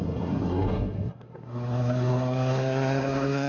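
A car engine pulling forward with slowly rising revs, heard from inside the cabin. After a cut about a second in, the 2004 Nissan 350Z's 3.5-litre V6 runs at steady high revs alongside.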